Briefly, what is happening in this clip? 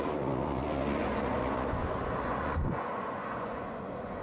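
A vehicle passing.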